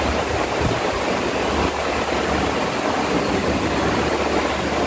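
Steady background noise: an even hiss with a low hum underneath that swells and fades a few times.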